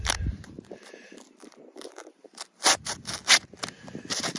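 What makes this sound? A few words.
plastic wrap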